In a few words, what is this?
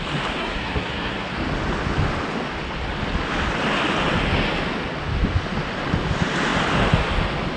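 waves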